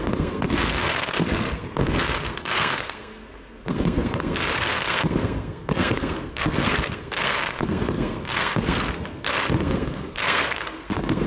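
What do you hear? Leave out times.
Aerial fireworks display: shells launching and bursting in rapid succession, a dense run of bangs and cracks.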